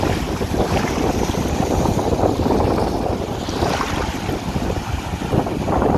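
Wind buffeting the microphone, with small waves washing up over the sand and swelling twice.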